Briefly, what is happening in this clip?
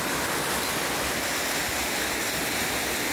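Small sea waves washing in over a stony shore.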